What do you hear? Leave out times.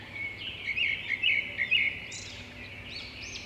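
Birdsong: several birds chirping throughout.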